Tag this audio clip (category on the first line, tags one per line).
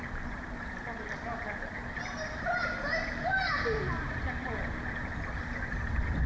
Soundscapes > Nature
weather-data
field-recording
modified-soundscape
Dendrophone
nature
data-to-sound
natural-soundscape
raspberry-pi
alice-holt-forest
artistic-intervention
soundscape
phenological-recording
sound-installation